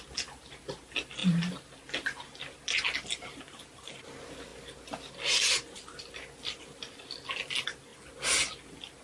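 Close-up eating sounds: chewing and biting pizza, then noodles eaten from a bowl near the end, with several short noisy bites or slurps and a brief low hum about a second in.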